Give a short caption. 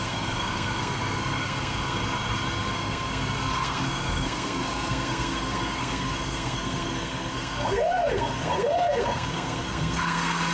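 CNC lathe turning a Teflon part: a steady machine hum.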